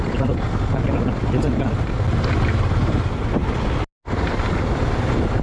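Wind buffeting the microphone over the steady low hum of a moving motorcycle's engine and road noise. The sound cuts out completely for a split second about three and a half seconds in.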